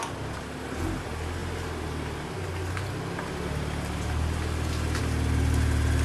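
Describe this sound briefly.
BMW M2 (F87) with its 3.0-litre turbocharged straight-six running at low speed as the car creeps forward. The engine gets louder as it comes close.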